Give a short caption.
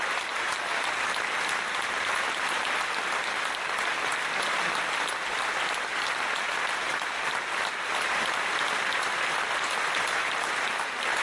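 Large audience applauding steadily, a dense, unbroken mass of hand claps.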